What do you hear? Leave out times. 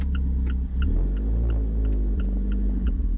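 Alfa Romeo 4C's 1.7-litre turbocharged four-cylinder, fitted with a Eurocompulsion V2 cold air intake, heard from inside the cabin: the engine note falls.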